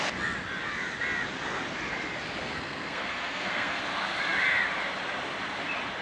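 Crows cawing several times in short calls over a steady rush of sea and wind.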